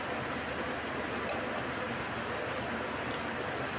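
Steady background hiss with a few faint crunching clicks from crisp tortilla chips being chewed; the clearest comes about one and a half seconds in.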